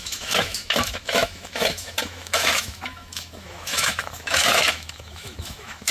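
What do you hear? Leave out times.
Irregular knocks and clinks of hard objects being handled, some with a short ring.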